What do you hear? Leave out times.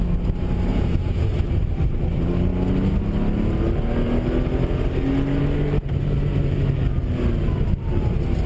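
A car engine heard from inside the car while it is driven hard through an autocross course.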